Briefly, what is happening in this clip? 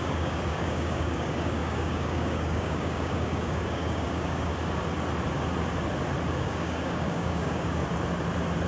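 Fast-flowing river water rushing, under the steady drone of a New Holland combine harvester's engine as the machine wades through the current.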